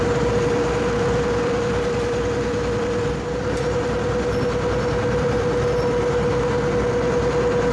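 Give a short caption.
Recycled-plastic lumber extruder line running: a steady machine drone with a constant mid-pitched whine.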